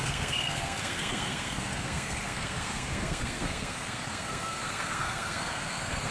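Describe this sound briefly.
Steady rushing noise of the Penna river in flood, muddy water churning past concrete bridge piers, mixed with road traffic.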